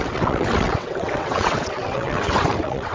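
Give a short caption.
Legs wading through knee-deep seawater, a steady rhythmic sloshing and splashing with each stride, with wind buffeting the microphone.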